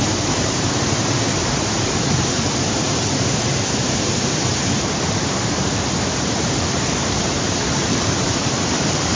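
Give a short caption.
Steady, even rush of a tall horsetail waterfall, Aberdeen Falls, pouring down a rock face into its pool.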